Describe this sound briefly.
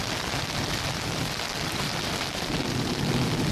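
Heavy rain falling steadily on pavement and grass.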